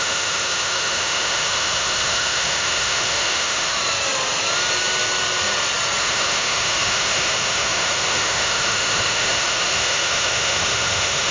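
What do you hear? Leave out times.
Makita UC4041A 1800 W corded electric chainsaw running and cutting through a log.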